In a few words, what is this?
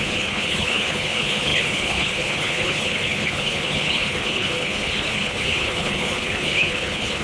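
chicks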